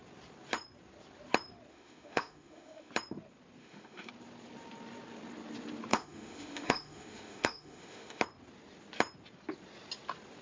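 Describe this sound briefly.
Hammer blows on red-hot steel on a blacksmith's anvil, drawing out the bar.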